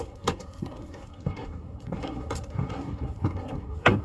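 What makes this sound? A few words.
metal clanking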